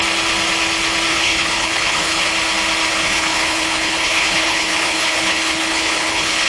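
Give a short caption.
Scattered knocks and clinks of metal parts being handled inside a snow blower's impeller housing.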